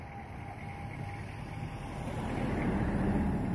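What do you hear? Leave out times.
Jet airliner passing close overhead on landing approach.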